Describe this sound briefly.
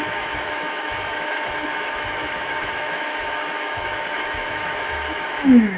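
Bullet-style personal blender motor running steadily as it purees grilled corn and pasta water into a creamy sauce.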